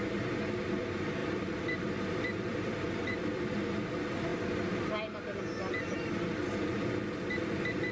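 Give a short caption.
An electric air fryer runs with a steady fan hum.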